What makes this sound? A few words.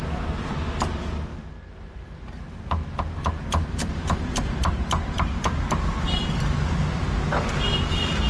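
knife chopping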